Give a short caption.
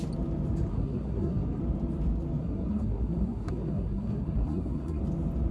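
Airbus A320 passenger cabin: steady low rumble of the engines and airframe, with a few faint clicks of cabin fittings.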